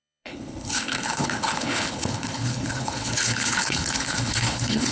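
Breadcrumbed chicken burger patties sizzling and crackling in hot oil in a small pan. The sound starts about half a second in and grows louder about three seconds in.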